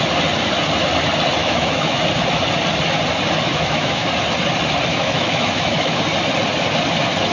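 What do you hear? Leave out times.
Water pouring over a low concrete weir, a steady rushing with no change.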